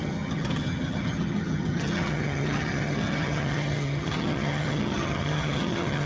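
Small motorcycle engine running and being revved up and down several times on the throttle.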